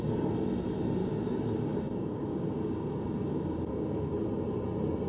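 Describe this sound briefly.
Metalworking tools on a steel knife blank. First come bursts of quick rubbing or scraping strokes.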